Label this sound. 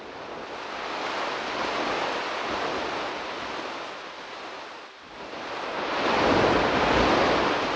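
ocean waves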